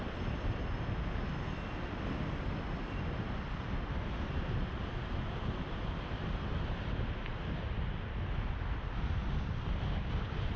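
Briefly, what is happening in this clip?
Steady wind rush on the microphone of a camera riding along on a bicycle, heaviest in the low end, with no distinct events.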